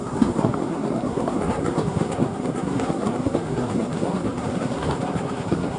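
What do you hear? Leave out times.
Steam-hauled train of coaches heard from an open carriage window, double-headed by GWR 7828 Odney Manor and GWR 9351: a loud, steady mix of the locomotives working ahead and the coach wheels running on the rails.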